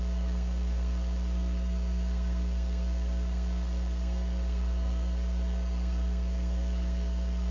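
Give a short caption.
Steady electrical mains hum: a low drone with a ladder of fainter overtones above it, unchanging throughout.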